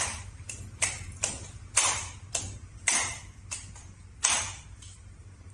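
Baby stroller's seat-recline mechanism clicking as it is worked by hand: about nine sharp clicks at uneven intervals, then they stop.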